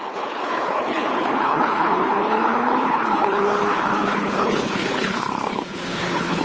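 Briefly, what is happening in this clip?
Several motorcycles riding past one after another, engines revving up through the gears.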